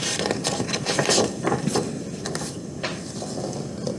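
A picture book's paper page being turned: a rustle with a few short crinkles over the first two seconds.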